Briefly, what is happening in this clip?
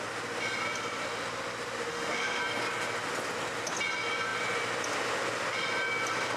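Passenger train car rolling slowly over jointed track.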